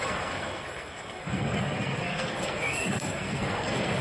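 Ballpark crowd murmur, dipping briefly and swelling again, with a short rising whistle and then a single sharp crack at home plate about three seconds in as a pitch arrives.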